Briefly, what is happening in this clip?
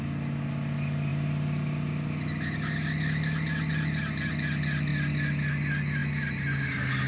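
Fox-body Ford Mustang's 5.0 V8 held at steady high revs through a burnout.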